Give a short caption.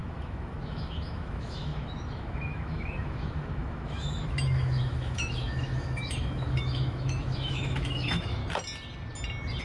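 A kitchen knife cutting green peppers and a red onion on a wooden log chopping block, with faint ticks and a few sharp knocks of the blade on the wood. Short high tinkling tones come and go over a steady low rumble.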